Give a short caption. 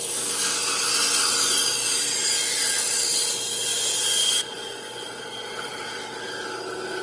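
SK11 SWB-300W benchtop band saw running with a steady motor hum, with a few clicks and knocks as the wood is handled.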